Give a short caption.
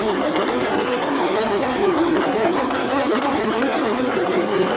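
Radio-controlled model airplane in flight, heard through a cell phone taped under its fuselage: a loud, steady rush of propeller and wind noise.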